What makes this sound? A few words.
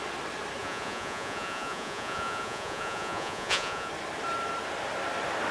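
reversing alarm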